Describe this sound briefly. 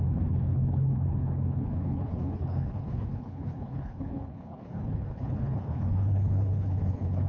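Volvo B7 bus's six-cylinder diesel engine heard from inside the cabin, pulling under acceleration.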